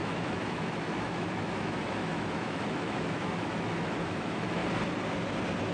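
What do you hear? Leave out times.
Steady cabin noise in the cockpit of an Embraer Legacy 600 business jet in flight on the landing descent: an even rush of airflow with a low steady hum.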